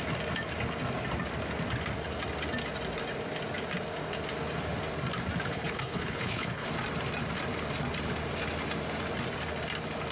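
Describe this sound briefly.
Bobcat compact track loader's diesel engine running under load while its planer attachment grinds into the worn asphalt of a path.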